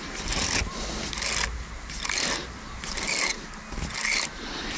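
Baitcasting reel being cranked slowly during a lure retrieve, with a short rasping swish about once a second, about five in all, in time with the turns of the handle.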